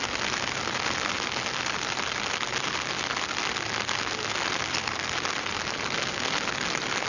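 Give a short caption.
Heavy rain falling steadily on wet paving, a dense, even patter of drops that does not let up.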